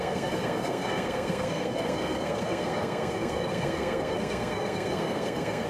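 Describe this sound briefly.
TasRail freight train rolling past, its wagon wheels running on the rails with a steady high-pitched squeal.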